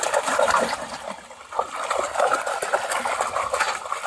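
Shallow muddy water splashing and sloshing as bell-shaped woven bamboo plunge baskets are pushed down into it again and again, with a short lull about one and a half seconds in before the splashing picks up again.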